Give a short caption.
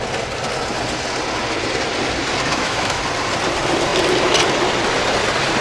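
Hornby OO-gauge Flying Scotsman model locomotive running on the layout's track: a steady whirring of its motor and wheels on the rails, growing louder as it comes close. Before it, a few sharp clicks.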